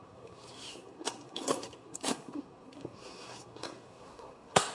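Instant ramen noodles slurped off chopsticks in a few short bursts, then a sharp knock a little before the end followed by a fast run of pulses.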